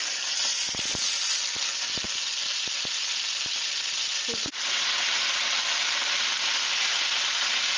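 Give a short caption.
Steak chunks sizzling loudly as they brown in hot olive oil in an enamelled cast-iron casserole, a steady frying hiss.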